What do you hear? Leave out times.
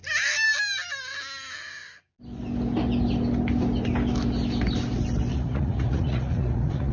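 A Nigerian Dwarf goat kid bleating.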